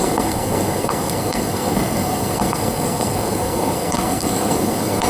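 Sparse, irregular small clicks, about nine of them, the sharpest near the end, over a faint steady hiss.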